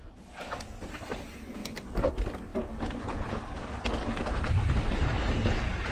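Mountain bike riding down a dirt singletrack: tyres rolling over dirt and roots, with the bike rattling and clattering over the bumps in many sharp clicks. It grows louder about four seconds in.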